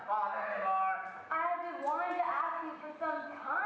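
Speech only: a man's voice delivering stage lines, picked up from the audience in a school auditorium.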